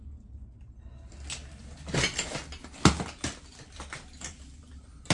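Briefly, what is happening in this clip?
Scattered clinks, knocks and rustling of loose debris being handled or stepped on.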